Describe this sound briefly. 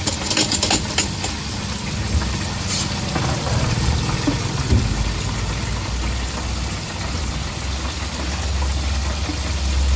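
Stainless steel soup pot lid clinking as it is lifted off.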